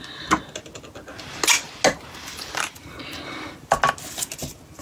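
Scattered light clicks and taps as small die-cut cardstock pieces are picked up and set down on a craft mat, about seven separate ticks with quiet between them.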